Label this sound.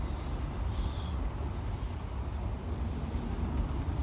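diesel train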